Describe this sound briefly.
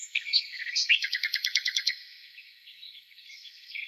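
Small birds chirping and twittering in a continuous run of short high calls, with several fast trills in between.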